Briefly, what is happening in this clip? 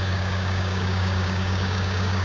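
Engine of a vintage Oliver row-crop tractor running steadily under load as it drags a weight-transfer pulling sled at a slow crawl.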